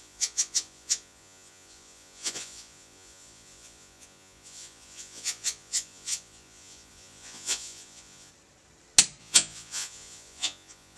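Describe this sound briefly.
Ratcheting hand wrench clicking as bolts are tightened: sharp metallic clicks come in short irregular groups.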